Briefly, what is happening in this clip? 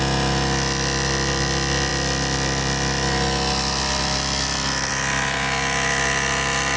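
Steady electric motor hum and whine from a home-built Gérard Morin pump rig and the fan it is running.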